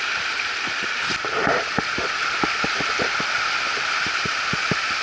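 Steady rush of river rapids, with a string of light, irregular taps from about one and a half seconds in until about five seconds in.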